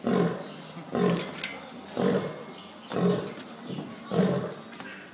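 Lioness growling in short grunts, about one a second, six in a row, which sound like a pig. She doesn't sound happy.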